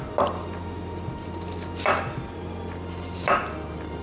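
Kitchen knife cutting through cauliflower florets and striking a wooden cutting board: three sharp chops, about a second and a half apart.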